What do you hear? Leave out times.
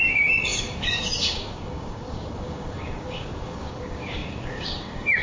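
Birds singing.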